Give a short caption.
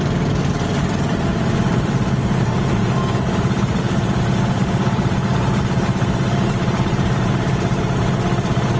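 An engine running steadily, a loud low drone that holds one pitch throughout.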